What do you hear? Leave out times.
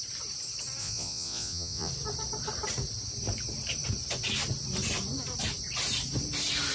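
A steady high-pitched drone of insects.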